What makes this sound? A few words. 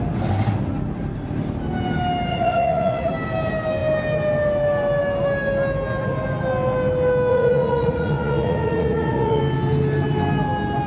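siren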